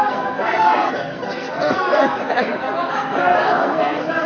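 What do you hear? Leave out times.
Indistinct chatter of many overlapping voices, a crowd talking with no single voice standing out.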